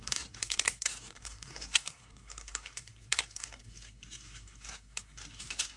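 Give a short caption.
Paper being handled, torn and pressed down as a cut-out piece is pasted into a journal: scattered crinkles, rips and light taps.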